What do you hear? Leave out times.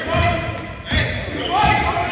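A basketball bouncing on a hardwood gym floor, with many short, high sneaker squeaks as players cut and stop, in a large echoing hall.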